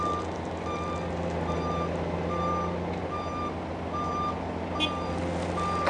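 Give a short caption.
Heavy diesel machinery running steadily, a Hitachi hydraulic excavator working beside a dump truck.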